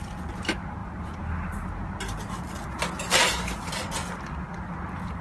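Stainless-steel wire rack of a portable fish smoker being handled and set into its stainless tray: a few light metal clicks, then a louder metallic scrape and rattle about three seconds in as the rack goes into the tray, over a steady low hum.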